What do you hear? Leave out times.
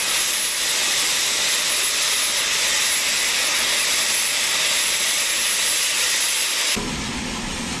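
LMS Stanier 'Black Five' 4-6-0 steam locomotive No. 5428.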